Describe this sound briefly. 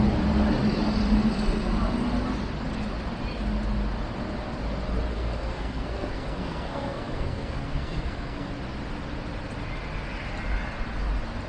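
City street ambience: road traffic running steadily alongside the sidewalk, with passersby's voices.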